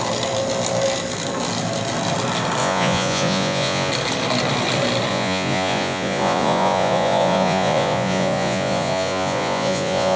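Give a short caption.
Bowser 4-8-2 HO-scale model steam locomotive running on the track, its motor and gears whirring.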